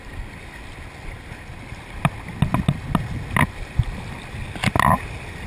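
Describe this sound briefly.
Kayak running whitewater rapids: rushing river water with irregular splashes from paddle strokes and waves slapping the bow.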